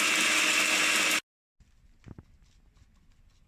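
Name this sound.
blender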